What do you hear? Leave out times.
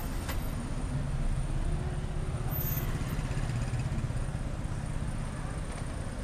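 Slow street traffic: cars and a scooter running at low speed on a narrow stone-paved street, a steady low rumble.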